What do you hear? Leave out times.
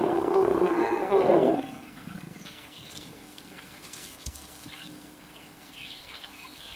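Lions snarling during mating.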